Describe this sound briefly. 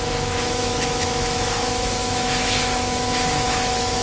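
Workshop background.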